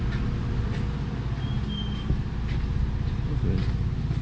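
Steady low rumble of street traffic and vehicle engines, with faint irregular ticks and a brief thin high squeak about two seconds in.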